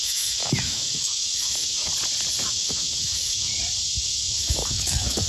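A steady, high insect hiss, with a few soft thuds from feet and a dog's paws on grass, once near the start and several times near the end.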